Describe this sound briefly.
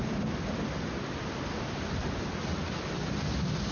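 Heavy rain with thunder.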